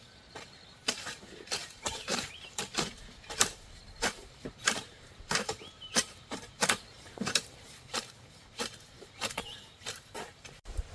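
A run of sharp, irregular taps or knocks, about two to three a second, with a low rumble coming in near the end.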